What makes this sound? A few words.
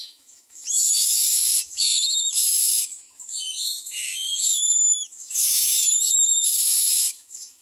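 bird chicks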